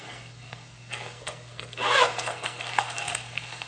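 Zipper of a small silver metallic travel bag being pulled open, with scratchy rustling as the bag is handled, loudest about two seconds in.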